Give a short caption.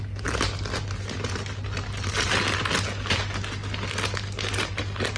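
Clear plastic kit bag crinkling as it is handled and cut open with a hobby knife to get the plastic model runners out.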